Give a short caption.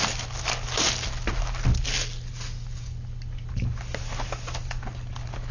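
Plastic wrapping on a box of baseball cards being torn and crinkled by hand.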